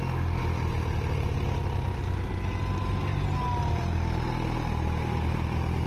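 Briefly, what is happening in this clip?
John Deere tractor diesel engines running as one tractor pulls the other out of the soft field, the engine pitch rising and falling as they are revved under load.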